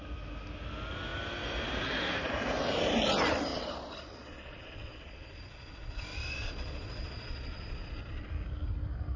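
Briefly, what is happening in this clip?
MCD W5 large-scale RC car with a TP Power 5860 brushless motor making three fast passes. Its high motor and drivetrain whine rises in pitch and loudness as it closes in, peaks as it passes, and drops in pitch as it moves away.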